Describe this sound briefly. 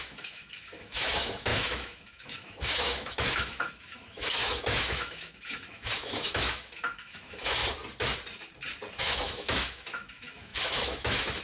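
Eight-harness floor loom being woven on.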